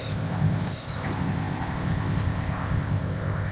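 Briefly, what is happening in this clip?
A car engine idling steadily, with scattered light clicks and knocks over it.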